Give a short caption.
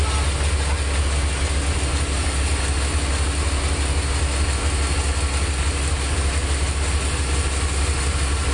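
Boat engine idling, a loud, steady low hum that does not change.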